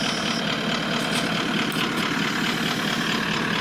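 Vehicle engine idling steadily at low level, a constant low hum, with a few faint light ticks over it.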